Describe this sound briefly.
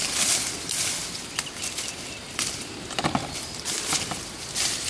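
Leaves and twigs rustling, with irregular snaps and clicks as small green fruits are plucked by hand from the branches of a tree.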